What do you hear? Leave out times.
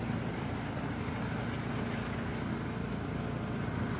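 Engines of a concrete mixer and winch hoist running steadily at a building site, a constant mechanical hum.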